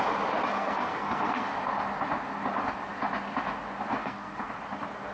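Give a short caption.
An electric train of the Ichibata Electric Railway approaching and passing close, its wheels clattering over the rail joints.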